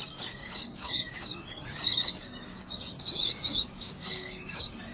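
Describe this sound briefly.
A brood of nestling birds begging for food with rapid, high-pitched chirps, many calls overlapping, pausing briefly now and then.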